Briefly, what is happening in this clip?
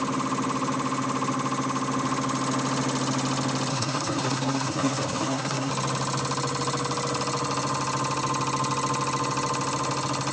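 Common rail injector test bench running a 100 MPa injection test: the motor-driven high-pressure pump hums steadily while four Bosch 0445120224 injectors fire with a fast, even ticking.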